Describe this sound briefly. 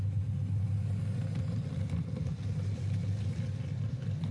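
Model railway goods train running past close by: a steady rumble of metal wheels on the track with the hum of the locomotive's electric motor.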